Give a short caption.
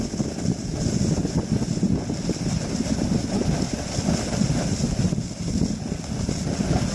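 Snowboard sliding over snow: a continuous rough scraping rush from the board on the snow, with wind buffeting the board-mounted microphone, rising and falling unevenly.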